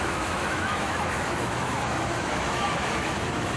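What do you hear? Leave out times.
City street ambience: a steady hum of road traffic with faint voices of people in the distance.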